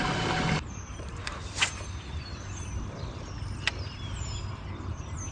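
A steady whirring noise with many even tones that cuts off suddenly about half a second in. After it, small birds chirp over and over in short, high calls, with a couple of sharp clicks.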